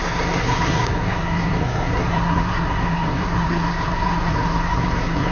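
An engine idling steadily, with a thin steady whine over it.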